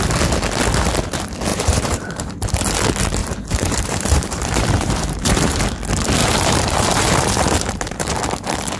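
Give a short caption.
Clear plastic bag being crinkled and squeezed by hand right at the microphone: an irregular run of crackling broken by a few brief pauses.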